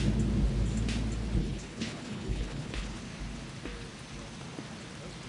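Rain falling steadily in a thunderstorm, with a low thunder rumble that dies away about two seconds in. Occasional sharp ticks sound through the rain.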